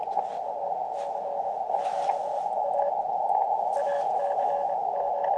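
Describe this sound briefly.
Amateur radio transceiver's receive audio in CW mode: a steady band of static hiss through the narrow CW filter, which the operator says is heavy with interference (QRM) from nearby power lines.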